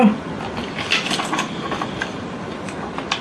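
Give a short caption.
Small irregular clicks and taps of a plastic pick tool lifting tiny adhesive gems off their sheet and pressing them onto a paper card, with a few sharper clicks in short clusters.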